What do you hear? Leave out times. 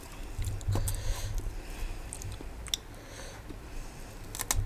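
Close-miked eating sounds: fingers squishing and mixing rice with mashed Bombay duck curry on a metal plate, with chewing and many short wet clicks.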